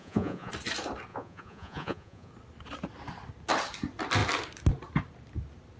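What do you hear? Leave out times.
Scattered knocks, clicks and rustling from handling the carpet-covered parts of a cat condo during assembly.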